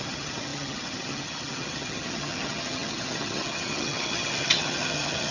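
Hardinge DV59 lathe running under power, its two-speed motor and belt-and-step-pulley drive giving a steady mechanical hum. A faint high whine comes in about halfway through, and there is one sharp click near the end.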